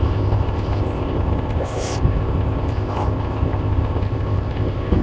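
Steady low background hum, with a few brief faint slurping and chewing noises as instant cup noodles are eaten with chopsticks.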